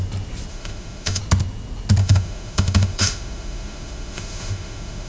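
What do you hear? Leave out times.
Typing on a laptop keyboard.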